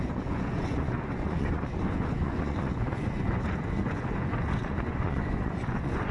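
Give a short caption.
GRU 20 diesel locomotive hauling a passenger train, heard from the coach right behind it: a steady rush of engine, wheels on rails and wind.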